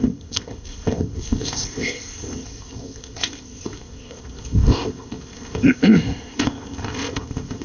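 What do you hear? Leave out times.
Small aluminium fishing boat at rest on the water.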